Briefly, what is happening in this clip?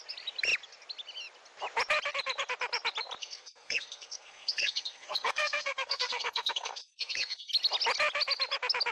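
A flock of lesser and wandering whistling ducks calling.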